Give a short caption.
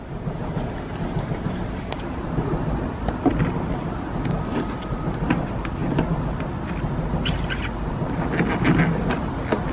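A metal fork clicking and scraping against a clear plastic dessert container, in a few scattered sharp clicks.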